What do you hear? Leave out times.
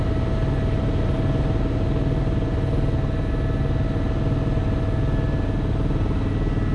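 Tour helicopter in flight: its rotor and turbine engine running steadily, a loud low rumble with a steady high whine over it.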